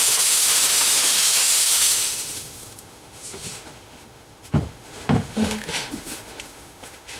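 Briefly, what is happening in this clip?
Dry fallen leaves being tipped into a plastic wheelie bin.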